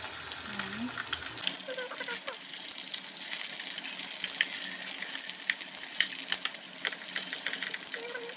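Carrot sticks and sliced onion sizzling and crackling in hot oil in a frying pan as they are stirred with a spatula.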